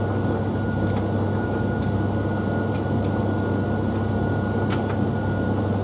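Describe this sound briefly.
Tumble dryer running mid-cycle, its drum turning with a steady low hum and whine.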